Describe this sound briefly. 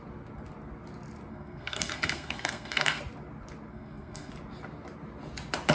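Adhesive tape being worked onto snack packages: scattered light clicks.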